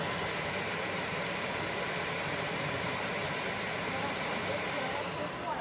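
Fiber laser engraving machine marking metal bolts, a steady hiss that stops about four and a half seconds in.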